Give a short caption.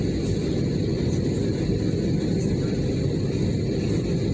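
Cabin noise of a jet airliner in flight, heard from a window seat: a loud, steady rumble of engines and rushing air with no change.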